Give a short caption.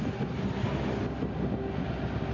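Off-road vehicle driving on a rough dirt track: the engine runs steadily under wind noise on the microphone.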